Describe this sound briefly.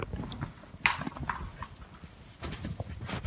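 Footsteps crunching and scuffing in deep snow at an uneven pace, with a few sharper knocks.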